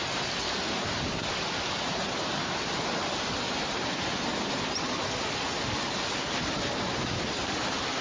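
Steady outdoor background hiss, even and unbroken, with a few faint knocks about a second in and again near the end.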